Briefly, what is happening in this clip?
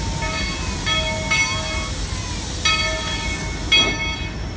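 Steam locomotive's chime whistle sounding three long blasts, the last the longest, over the hiss of venting steam. Before the blasts, short repeated ringing tones come in uneven runs.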